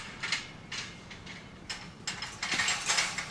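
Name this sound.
farm gate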